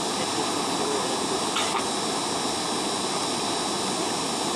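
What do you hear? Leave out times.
Steady rush of a small waterfall cascading over rocks into a river pool.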